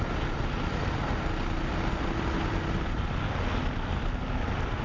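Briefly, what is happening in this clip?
BMW F850GS Adventure's parallel-twin engine running steadily in fifth gear at about 70 km/h on a dirt road, mixed with tyre noise on the loose surface and wind on the microphone.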